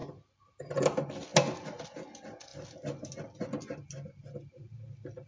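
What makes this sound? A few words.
cable handling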